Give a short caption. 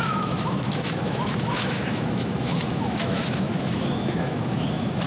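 Dry fallen leaves crackling and rustling faintly as puppies walk and sniff through them, in many short crackles, with a few faint bird chirps.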